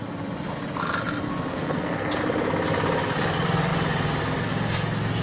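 A motor engine running steadily, growing louder about one and a half seconds in, with scattered light clicks.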